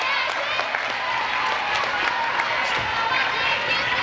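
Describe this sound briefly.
Indoor volleyball rally in a large hall: voices calling and cheering across the court, sharp hits of the ball, and repeated short high squeaks.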